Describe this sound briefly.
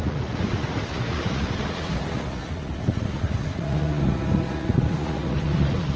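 Wind buffeting the microphone over the wash of choppy harbour water.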